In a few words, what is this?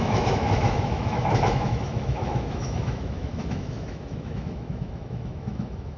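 electric train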